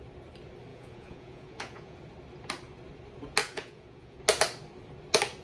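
Sharp finger snaps, sparse at first and then coming faster and louder, several in quick pairs, from someone fidgeting against the burn of very hot sauce.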